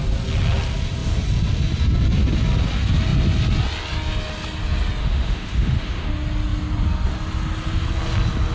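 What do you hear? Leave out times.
Electric RC helicopter (Blade Fusion 480 stretched to 550-size rotors) flying overhead: its motor and rotor whine rises and falls in pitch as it manoeuvres and passes.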